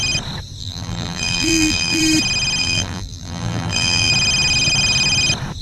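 High, pulsing insect trill like a cricket chorus, coming in three bursts of about a second and a half each with short gaps between them. Two short, lower calls sound about two seconds in.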